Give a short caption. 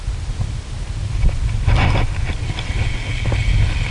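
Wind buffeting an action-camera microphone while a spinning reel is cranked in.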